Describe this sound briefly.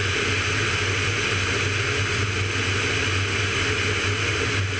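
Van's RV-9A light aircraft in flight: a steady drone from the piston engine and propeller, with an even hiss of rushing air.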